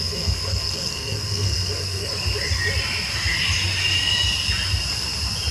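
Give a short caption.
Forest ambience carried by a steady, high-pitched insect drone over a low rumble.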